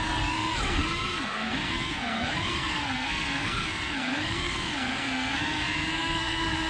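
FPV quadcopter's motors and propellers whining, the pitch swooping up and down quickly with throttle changes, then holding steady for the last couple of seconds.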